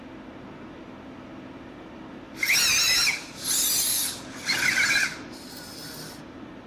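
Dynamixel servo motors of a robotic hand whining as the fingers move, in four short bursts under a second each, the pitch wavering within each burst; the last is fainter.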